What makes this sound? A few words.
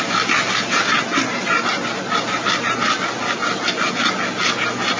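dog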